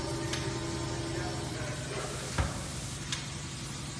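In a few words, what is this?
factory machinery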